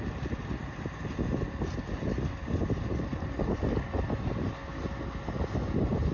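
RNLI tracked lifeboat launch tractor's engine running as the vehicle crawls over the shingle, with a faint steady whine above the rumble. Wind buffets the microphone irregularly throughout.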